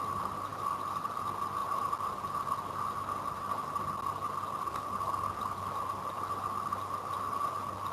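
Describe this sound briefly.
Steady background hiss with a faint low hum and no distinct events: room tone and microphone noise.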